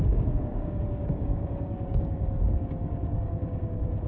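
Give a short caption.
Honda Shadow V-twin motorcycle engine running while riding.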